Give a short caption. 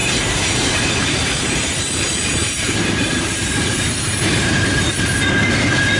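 Freight train of hopper and box wagons rolling past, steel wheels rumbling and clattering on the rails with squealing.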